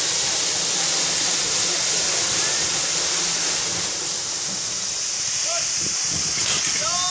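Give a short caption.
A steady, loud high-pitched hiss runs throughout.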